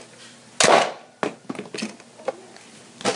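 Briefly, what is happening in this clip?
Nerf blaster being handled and fired.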